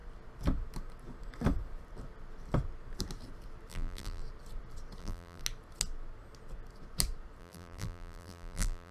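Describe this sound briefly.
Butter slime being squished, stretched and poked by hand, giving a run of irregular sharp clicks and pops.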